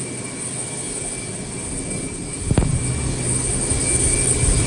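Open-air airport apron ambience: a steady low rumble like distant aircraft engines, with one sharp click a little under three seconds in, after which the rumble grows slightly louder.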